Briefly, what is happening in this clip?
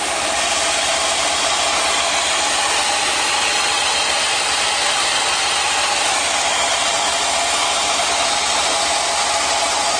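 Pressure washer running steadily.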